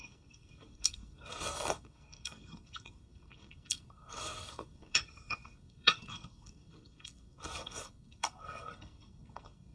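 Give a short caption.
Close-miked chewing and wet mouth sounds from eating spicy jjamppong noodle soup: irregular lip smacks, clicks and soft crunches.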